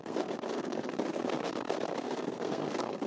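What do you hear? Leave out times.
Diesel locomotive running steadily while hauling a train.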